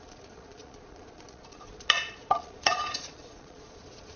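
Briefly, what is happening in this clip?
A metal spoon scraping and clinking as stir-fried greens are scooped from a hot frying pan into a glass bowl.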